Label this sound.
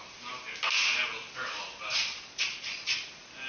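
metal clank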